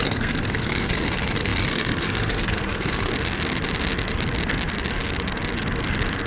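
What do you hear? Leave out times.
Steady rushing wind noise on the microphone of a bicycle-mounted camera while riding along a wet road.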